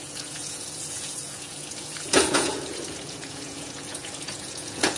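Butter sizzling in a steel kadhai with whole dried red chillies and a bay leaf frying in it: a steady hiss with fine crackling. There are two louder knocks, one about two seconds in and a smaller one near the end.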